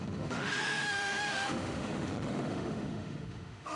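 A slingshot reverse-bungee ride capsule launching: a loud rush of wind over the on-board microphone as it shoots upward. A steady high note is held for about a second near the start.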